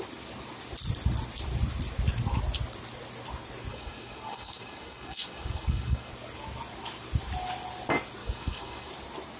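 Crunchy bites and chewing of a puffed rice cake spread with peanut butter and jelly, in a few short spells: about a second in, then again around the middle. Near the end, a single sharp clack as the rice cake is set back down on the plate.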